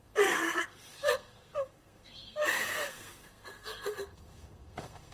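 A woman sobbing and wailing in grief: a loud cry near the start, a couple of short sobs, then a long breathy, gasping cry about halfway through, fading to quieter sobs.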